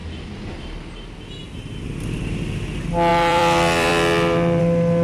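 Bus ship-style air horn ('klakson kapal') sounding one long, loud blast of several steady tones together, starting about three seconds in. Before it there is traffic and engine noise from an approaching bus, growing louder.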